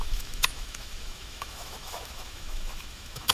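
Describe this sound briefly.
Large knife whittling a peeled wooden stick: irregular crisp clicks and scrapes as the blade takes off shavings.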